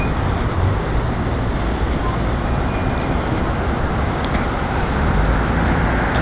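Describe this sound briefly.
City street traffic: a steady wash of road noise from cars.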